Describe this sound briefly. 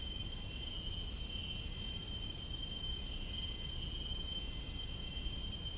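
Steady high-pitched insect chorus in tropical forest, several held tones at once.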